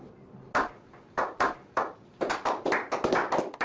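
Sharp hand claps: a few spaced out at first, then coming quicker and closer together from a little past halfway.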